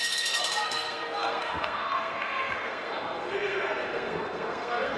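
Ringside boxing bell rung to start the first round, a bright metallic ringing lasting about a second, over crowd voices and shouts in a large, echoing hall.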